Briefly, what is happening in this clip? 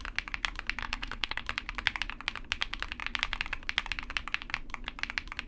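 Continuous fast typing on an OwLab Mr Suit TKL mechanical keyboard with Zaku switches, a POM plate and GMK ABS keycaps, all foam installed, which gives its muted, marble-like thock.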